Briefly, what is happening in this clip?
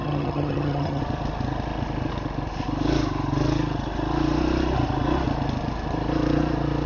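Honda 230 dirt bike's single-cylinder four-stroke engine heard on board while riding a dirt trail, its pitch rising and falling again and again as the rider works the throttle and gears.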